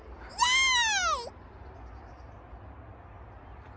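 An animal call, once, about a second long, rising and then falling in pitch.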